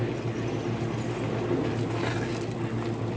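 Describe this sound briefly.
A wooden spoon stirs thick, reduced pumpkin butter in a pot, faint against a steady low hum.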